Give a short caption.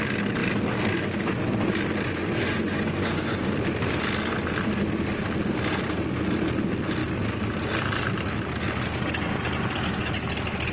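Cessna 210 Centurion's six-cylinder piston engine and propeller running steadily, heard from inside the cabin as the plane rolls along a rough grass strip after landing, with a few short knocks from the ground roll.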